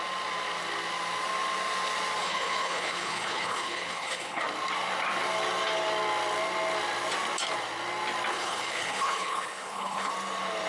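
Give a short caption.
Hitachi EX120 hydraulic excavator's diesel engine working under load, with a high hydraulic whine that wavers in pitch as the machine swings and digs. A few sharp knocks now and then.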